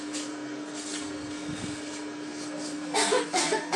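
A steady, even background hum with a few faint light clicks. Near the end comes a short burst of a person's voice.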